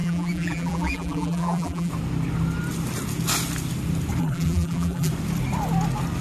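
A feeding flock of Muscovy ducks and chickens making scattered soft, short calls over a steady low hum. One sharp click or knock about three seconds in.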